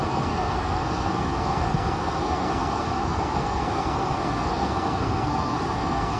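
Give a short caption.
Cabin noise of a Boeing 747-400ER taxiing.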